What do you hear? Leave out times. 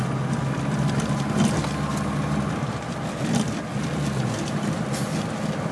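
A classic Mini's engine and road noise heard from inside the cabin while driving.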